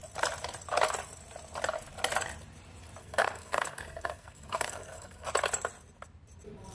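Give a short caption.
Perforated plastic cat toy balls rattling and jingling in quick, irregular clicks as kittens bat them around a concrete floor.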